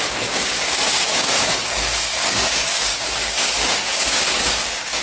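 Thin plastic carrier bag rustling and crinkling steadily as hands work at its knot to open it.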